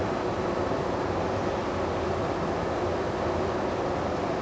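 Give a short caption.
Industrial machinery running, heard as a loud, steady rushing noise that holds level with no rhythm or distinct strokes.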